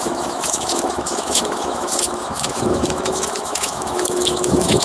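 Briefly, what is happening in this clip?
Small hand trowel digging and scraping through wet, gritty beach mud while clamming, with many small crunches and clicks.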